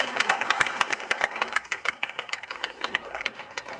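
A small crowd clapping, the separate claps distinct and fast at first, then thinning and fading after about two seconds, with a few voices calling out.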